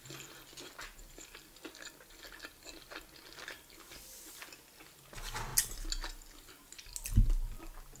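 Close-miked chewing of a bacon and egg bagel: soft wet mouth sounds, louder about five and a half seconds in. Just before the end a metal fork knocks once against a wooden board as it spears bacon.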